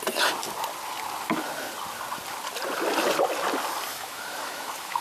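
Water swishing and splashing along a wooden canoe as it is propelled through the lake, with a single sharp knock about a second in.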